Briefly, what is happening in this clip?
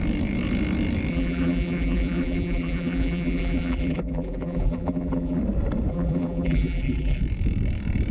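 Steady wind buffeting on an action camera's microphone, mixed with the rumble of bicycle tyres rolling over rough concrete.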